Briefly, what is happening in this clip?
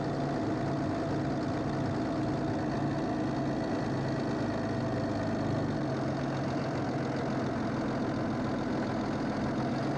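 Thomas Built Saf-T-Liner C2 school bus engine running steadily at low speed, heard from the driver's seat inside the cab.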